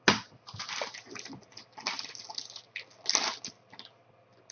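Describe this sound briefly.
Thin black plastic wrapper crinkling and tearing as a sealed pack is pulled open by hand.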